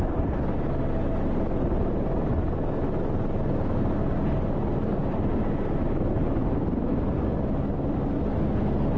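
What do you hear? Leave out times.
Helicopter's engine and rotor running loud and steady in a low hover, heard through the open cabin door with heavy wind buffeting on the microphone.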